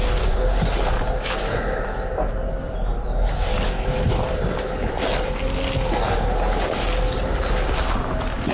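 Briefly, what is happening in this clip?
Footsteps walking through long, dry, overgrown grass and weeds: uneven steps with a few sharper clicks, over a faint steady hum.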